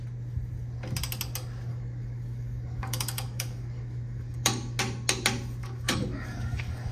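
Ratchet head of a torque wrench clicking in short quick runs as the upper ball joint nut is tightened toward 69 ft-lb, then four or five louder single clicks about four and a half to five and a half seconds in, over a steady low hum.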